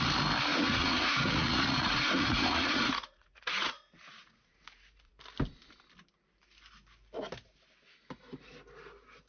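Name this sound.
electric drill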